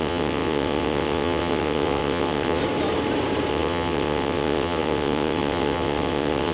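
JCB Fastrac 4220 tractor's 220 hp diesel engine idling steadily while the tractor stands still, an even hum with a steady whine over it.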